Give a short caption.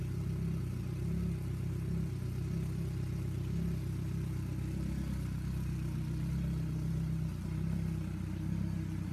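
Selva 115 XSR Tarpon four-stroke outboard running steadily with its cowling off, a loud, even engine note.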